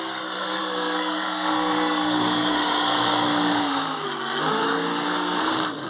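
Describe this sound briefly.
Big-block Chevy V8 in a lifted pickup at full throttle pulling a weight-transfer sled.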